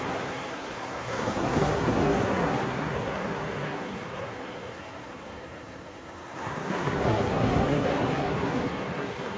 Klong Muang Beach - Close recording of the waves on the beach, in Thailand
During the night at Klong Muang Beach in Thailand, microphone close to the waves on the beach.
Recorded by an ORTF Setup Schoeps CCM4x2 in a Cinela Windscreen
Recorder Sound Devices 633
Sound Ref: TH-181019T02
GPS: 8.051151, 98.755929
ประเทศไทย